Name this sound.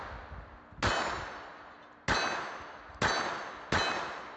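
pistol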